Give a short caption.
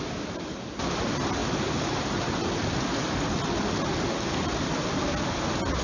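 Heavy rain pouring down as a steady, dense rushing noise.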